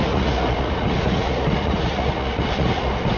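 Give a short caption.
Freight train rolling past, wheels clicking repeatedly over the rail joints above a continuous heavy rumble.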